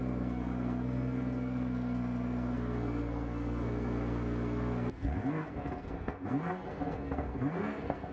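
2021 Toyota Supra 3.0's turbocharged inline-six on its exhaust, holding a steady fast idle just after a cold start. About four and a half seconds in it changes to a few short revs to around 2000 RPM, each rising and falling about a second apart, with factory exhaust burbles.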